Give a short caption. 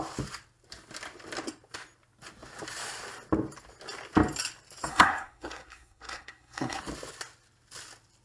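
Plastic bags and bubble wrap crinkling and rustling as packaged exhaust-valve parts are unpacked from a cardboard box, with several sharp knocks as the parts are set down on a wooden workbench.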